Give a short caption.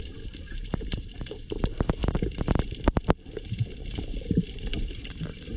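Underwater ambience heard through a submerged camera as a freediver fins.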